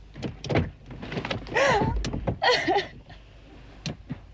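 Clicks and light knocks from inside a car, with two short wavering pitched sounds about two and three seconds in.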